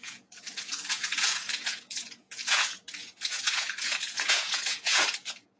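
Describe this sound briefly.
Foil wrapper of a Select football trading card pack being torn open and crinkled by hand.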